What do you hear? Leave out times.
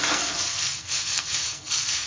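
Fried rice sizzling steadily in a hot wok.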